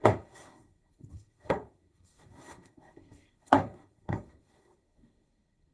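Hands kneading a soft, sticky yeast dough in a ceramic bowl: about four sharp strokes of the dough being pressed and slapped against the bowl, with faint rubbing between them. The sounds stop about a second before the end.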